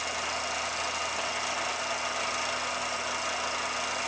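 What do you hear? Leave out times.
A steady, unchanging machine-like hum with hiss and a few constant tones, with no separate events.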